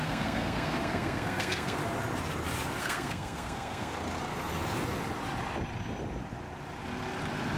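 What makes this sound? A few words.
fire truck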